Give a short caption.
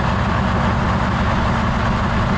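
SM30 diesel shunting locomotive running steadily on the track, its engine a continuous low rumble.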